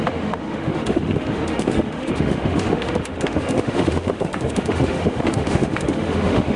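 Soapbox car rolling over asphalt, its wheels and chassis rattling and clattering steadily, with wind on the microphone.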